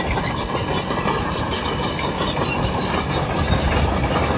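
Komatsu PC210LC-10 hydraulic excavator travelling on its steel crawler tracks, its diesel engine running with a steady low rumble.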